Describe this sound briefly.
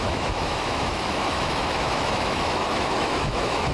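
Hurricane-force wind gusting with wind-driven rain, heavy wind buffeting the microphone.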